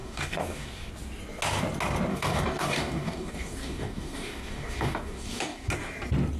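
Mallet tapping a screwdriver against the metal housing of a centrifugal water pump's motor: a series of irregular sharp metallic clinks, one heavier knock about six seconds in, working the rear of the housing loose for disassembly.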